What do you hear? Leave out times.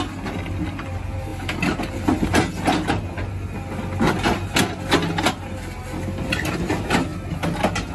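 JCB backhoe loader's diesel engine running steadily while its bucket digs stony soil, with irregular clanks and knocks of metal on stone and falling rock throughout.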